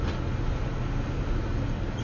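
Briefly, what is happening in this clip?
Airport snow plow truck driving with its plow raised, its engine giving a steady low drone inside the cab.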